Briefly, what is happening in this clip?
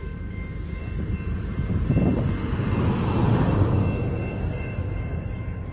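A Jeep Wrangler Rubicon driving past close by on the road.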